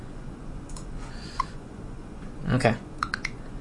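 A few quiet computer mouse clicks, once about a second in and several just after three seconds in, as a program is started from the code editor.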